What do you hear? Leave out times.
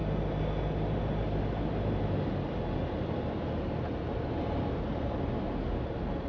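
Cessna 172's four-cylinder piston engine and propeller droning steadily with air noise, heard inside the cabin on final approach.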